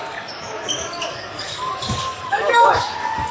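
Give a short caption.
Basketballs bouncing on a hardwood court and sneakers squeaking in short high squeals, several times, among shouts and chatter from players and spectators, all echoing in a large gym.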